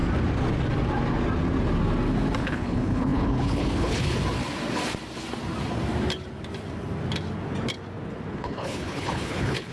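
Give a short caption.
Metal wok spatula scraping and clacking against a steel wok as a stir-fry is tossed.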